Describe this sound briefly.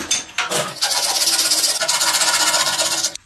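Angle grinder with a thin cut-off disc trimming the edge of a pressed aluminium cap: a steady high motor whine whose pitch dips again and again as the disc bites into the metal.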